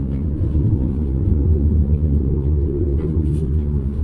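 Steady low outdoor rumble with no clear events in it, the background noise of a parking lot.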